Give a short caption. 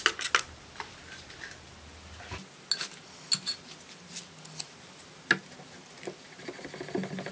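A steel knife blade being hand-sanded with 5000-grit sandpaper on a flat backing bar. A few clicks and knocks come first as the bar is placed.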